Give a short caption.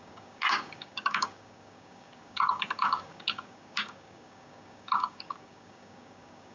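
Keystrokes on a computer keyboard, typed in short bursts with pauses between, as numbers are entered into fields.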